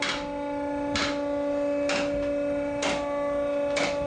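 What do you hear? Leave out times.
Bishamon two-post car lift raising a car.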